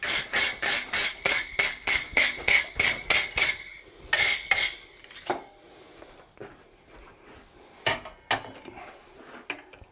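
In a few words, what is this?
metal tools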